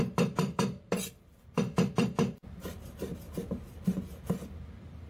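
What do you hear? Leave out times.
Chinese cleaver chopping on a wooden chopping board, mincing fish paste from bighead carp with chopped ginger and chilli, in quick runs of knocks with short pauses between them.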